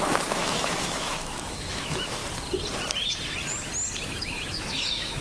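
Outdoor bush ambience with small birds chirping, short high calls scattered over a steady background hiss and growing busier from about halfway through.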